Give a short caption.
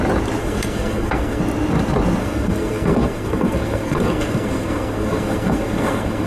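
Light metal clicks and taps, scattered and irregular, as the parts of a sailboat's steering pedestal are handled and fitted together, over a steady low hum.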